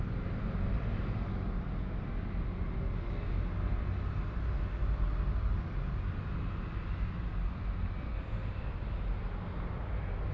Sec., Xinglong Rd., Zhubei City - traffic sound
traffic sound, the train runs through